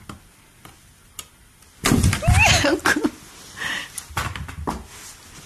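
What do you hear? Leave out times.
Light scratching and clicking on a cardboard box.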